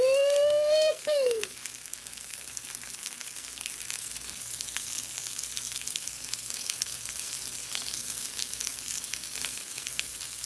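Chicken pieces and sausages frying in a pan: a steady sizzling hiss with fine crackles. Near the start a loud held tone sounds over it for about a second and then drops in pitch briefly.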